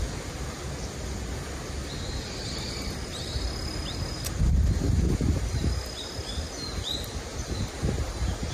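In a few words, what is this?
wind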